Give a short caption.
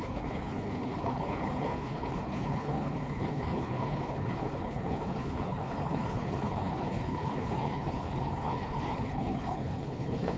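Kawasaki Heavy Industries C151 metro train (GTO-VVVF variant) running at speed, heard from inside a motor car.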